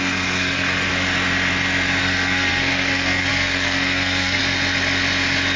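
Handheld electric beard trimmer buzzing steadily while it is run over a man's beard.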